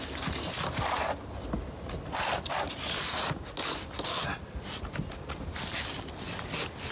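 A white vinyl skirting panel being worked into its track by hand: a scattering of short plastic scrapes and rustles, with a sharp click near the end.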